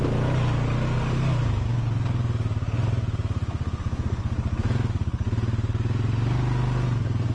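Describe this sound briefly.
Polaris Sportsman 570 ATV's 567cc single-cylinder four-stroke engine running while the quad is ridden along a dirt trail, its revs rising and falling with the throttle.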